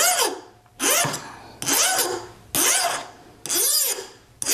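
Hand metal file rasping across a Foredom anvil point, rounding off its sharp edges: six strokes, about one a second, each with a tone that rises and then falls in pitch.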